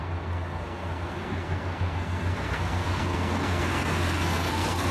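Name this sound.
train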